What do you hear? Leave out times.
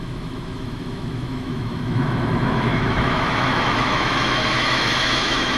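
Automatic car wash machinery heard from inside the car, muffled by the camera's protective case: a steady low rumble.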